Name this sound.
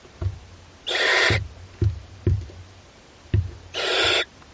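owl chick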